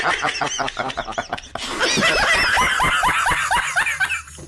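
People laughing: a run of quick, rapid laughs that dies away near the end.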